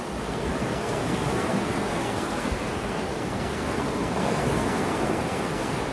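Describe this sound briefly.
The River Ness in spate, high and fast after three days of persistent rainfall: a steady rush of flowing water.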